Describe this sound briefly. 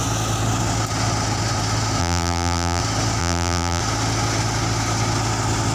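Belt-driven wheat thresher running steadily at high speed off a Ghazi tractor.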